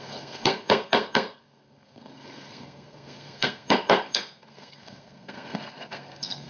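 Claw hammer tapping the end of a flat-headed screwdriver to drive it under an upholstery nail in a wooden chair seat: two quick runs of four sharp taps, about three seconds apart. A short metallic ring follows near the end.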